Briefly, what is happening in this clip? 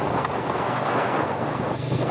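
A vehicle's engine running steadily while moving along a road, with wind and road noise rushing over the microphone.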